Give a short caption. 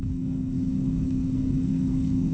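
A steady low mechanical hum and rumble.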